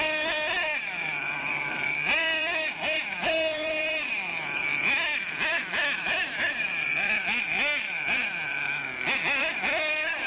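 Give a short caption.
HPI Savage 25 nitro RC truck's small two-stroke glow engine revving up and down over and over as the truck is driven.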